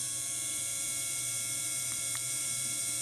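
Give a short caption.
A steady, high buzzing whine made of many fixed tones, given off by ultrasonic probes driven in a water-filled beaker, over a low hum.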